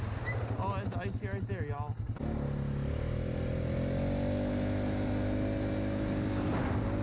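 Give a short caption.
Polaris Sportsman ATV engine running while riding, its pitch rising and falling as the throttle opens and closes.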